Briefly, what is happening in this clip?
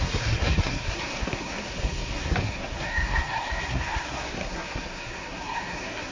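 Mountain bike rattling and rumbling down a rough, muddy dirt trail at speed, with wind buffeting the handlebar-mounted camera's microphone.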